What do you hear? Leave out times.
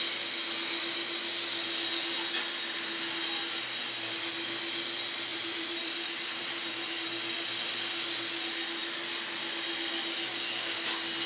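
Angle grinder with a dust shroud and vacuum hose grinding thinset mortar off a concrete floor: a steady motor hum under a continuous grinding hiss, held at an even pitch as the tool is worked across the slab.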